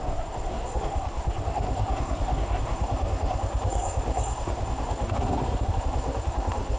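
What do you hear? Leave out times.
Motorcycle engine running at low speed with an even low pulsing.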